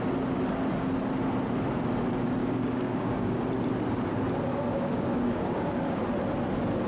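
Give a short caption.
Metro train running in the station: a steady loud rumble and hiss with a low hum.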